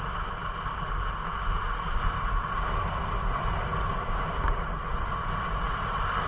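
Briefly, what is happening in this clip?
Steady wind rush on the microphone and a low rumble of tyres rolling on a paved path, from a camera riding along on a bicycle, with a steady mid-pitched hum running underneath.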